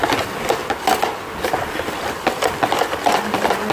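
A whisk knocking against the side of a container as all-purpose cream and condensed milk are mixed: quick, irregular clicks and taps, several a second.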